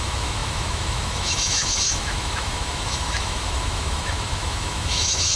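An animal's call: two short, high-pitched, rapidly pulsed trills, the first about one and a half seconds in and the second about three and a half seconds later, over a low steady rumble.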